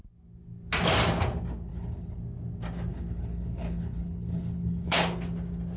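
Steel-barred prison sliding gate clanging, with one loud clang about a second in and another near the end, and fainter knocks between them. A steady hum runs underneath from just before the first clang.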